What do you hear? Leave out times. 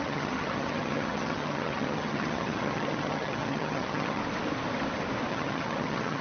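Small rocky mountain creek flowing: a steady rush of water over stones.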